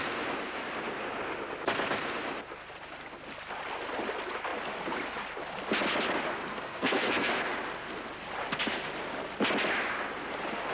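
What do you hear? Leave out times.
Machine-gun fire with rifle shots: long rapid strings of fire that start and stop several times.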